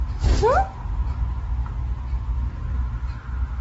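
A single short rising "huh?" about half a second in, then the room is nearly quiet apart from a few faint ticks.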